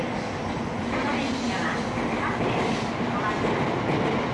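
Shinkansen bullet train running alongside the platform: a steady rushing rumble of wheels and air that grows slightly louder.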